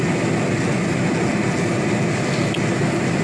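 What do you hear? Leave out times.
Steady cabin noise inside a Boeing 747 descending on approach: an even drone of engines and rushing air, heaviest in the low range.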